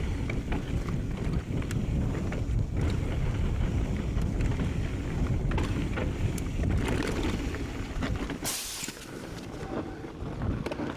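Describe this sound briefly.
Mountain bike descending a rocky dirt trail: steady rumble and rattle of the tyres over dirt and rock.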